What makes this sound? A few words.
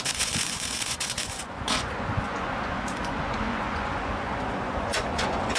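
MIG welder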